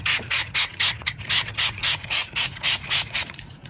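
A fine-mist spray bottle pumped rapidly, about a dozen short hissing sprays at roughly four a second, wetting the ink-dyed linen so the colours spread. The spraying stops shortly before the end.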